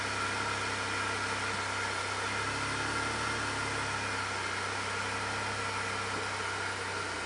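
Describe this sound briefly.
A 2002 Pontiac Grand Prix GT's 3.8-litre 3800 Series II V6 idles just after starting, its speed easing down from a fast idle, with a steady high whine running over the engine sound.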